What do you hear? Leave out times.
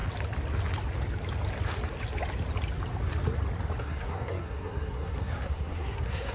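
Small shallow creek running over its bed, a steady trickling babble with many small splashes, over a low rumble.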